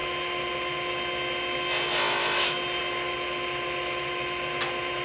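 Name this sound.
table saw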